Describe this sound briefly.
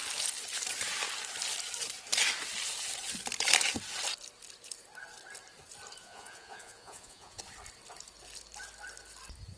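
Water being poured from a large plastic jug into a glass demijohn: a splashing, gurgling stream whose pitch slowly rises as the bottle fills, in two pours in the latter half. Earlier come irregular handling noises and clicks.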